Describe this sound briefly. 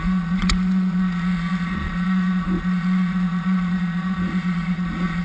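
A steady electrical buzz: a low hum with a ladder of higher tones above it, cutting out briefly a few times, with faint knocks beneath.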